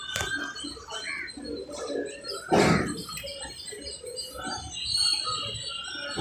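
Birds chirping in the background. A short, louder noise comes about three seconds in as a muddy clump of plant is pulled out of a water-filled lotus tub, and a smaller one follows near the end.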